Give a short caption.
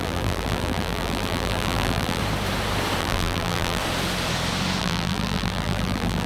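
Off-road vehicle engine running under a steady rushing noise while driving over rough ground.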